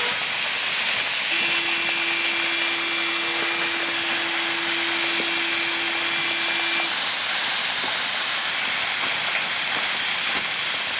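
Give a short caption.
Steady hiss of heavy rain and water running down a rocky mountainside.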